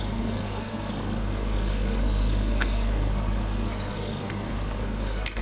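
Steady low background hum with a thin high-pitched whine over it, and a single light tap near the end.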